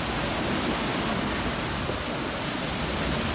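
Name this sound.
wind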